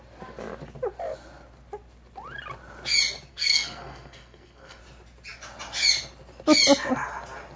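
Yellow-naped Amazon parrot giving a few short, soft squawks with quiet gaps between, one a small rising note.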